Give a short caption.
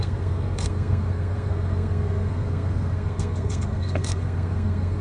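Steady low machinery hum aboard a bulk carrier.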